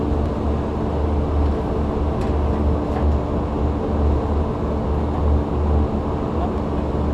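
Steady machine drone with a low hum, typical of rooftop HVAC equipment running, with a few faint clicks.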